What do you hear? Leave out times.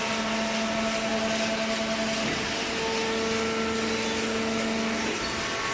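Horizontal cardboard baler running, its hydraulic power unit and feed conveyor making a steady mechanical drone over a wide rushing noise.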